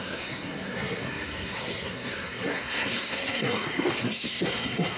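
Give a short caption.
Train running over station trackwork, heard from on board: wheels clicking over rail joints and points over a steady rumble.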